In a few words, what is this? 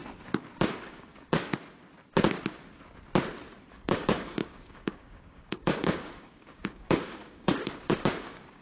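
fireworks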